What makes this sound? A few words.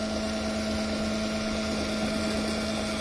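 boat engine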